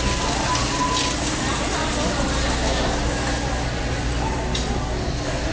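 Big-box store ambience: a steady low hum with indistinct background voices and a few soft clicks.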